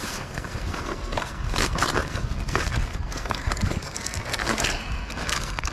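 Hands rummaging through a soft tackle bag, a plastic tackle box and lure packaging rustling in irregular bursts with scattered clicks, over a steady low rumble.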